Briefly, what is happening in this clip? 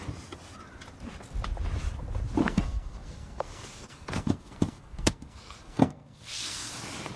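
Scattered knocks, clicks and rustling of a car's rear seat back and seat cushion being fitted back into place and pressed down by hand.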